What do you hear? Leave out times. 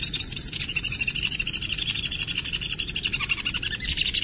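A cork rubbed on a drinking glass, giving a fast, shrill, chirping squeak that imitates a trapped bird in distress, used as a bird-trapping lure.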